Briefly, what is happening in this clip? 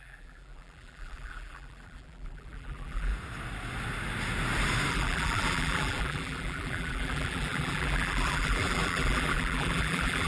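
Wind rushing over the camera and skis hissing and scraping on packed snow on a fast downhill run.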